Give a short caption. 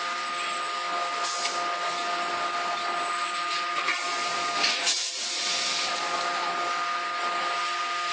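A steady machine whine with several fixed tones over a loud hiss, from a CNC hydraulic die forging hammer's hydraulics and an industrial robot manipulator running. A few short, sharp clacks are scattered through it.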